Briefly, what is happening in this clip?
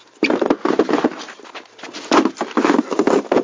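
Sled runners sliding fast over packed snow.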